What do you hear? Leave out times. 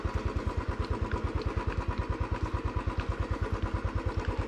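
Royal Enfield Classic 350's single-cylinder four-stroke engine running with a steady, even beat that holds the same pace throughout.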